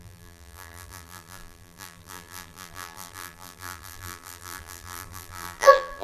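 Small kitchen knife sawing through a pear on a wooden cutting board: a quick run of soft scraping strokes, about five a second, ending in a brief louder sound near the end.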